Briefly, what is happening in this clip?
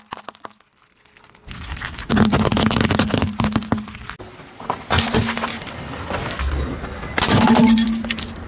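Car tyre rolling over and crushing a pile of small gel-filled balls, giving bursts of crackling and popping as they burst. This comes in about five separate bursts with short lulls between them.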